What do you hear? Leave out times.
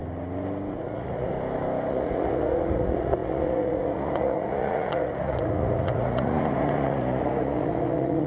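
First-generation Subaru Forester's flat-four boxer engine revving up and down several times as the car drives through deep mud, the pitch rising and falling in long swells.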